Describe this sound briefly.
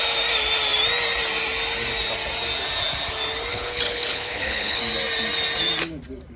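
Electric power tool motor running with a steady whine that wavers slightly as it is loaded against the engine block.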